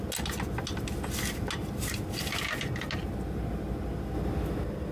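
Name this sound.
repair tool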